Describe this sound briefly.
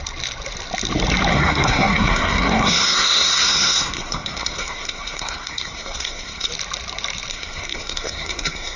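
Scuba diver breathing through a regulator underwater.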